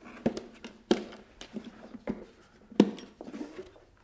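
Black plastic air filter box being handled and fitted together: a series of irregular plastic knocks and clicks, the loudest about three seconds in.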